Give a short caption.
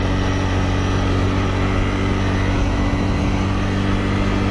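ATV engine running steadily while riding.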